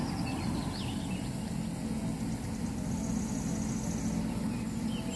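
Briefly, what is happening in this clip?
Heavy vehicle engine idling steadily with a deep rumble, birds chirping faintly in the background.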